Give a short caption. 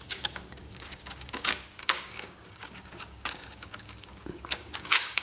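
Irregular clicks, taps and light rattles of hands fitting a circuit board and its sheet-metal shield plate into a Brother HL-1110 laser printer's frame.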